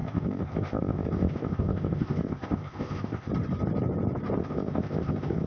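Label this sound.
boat engine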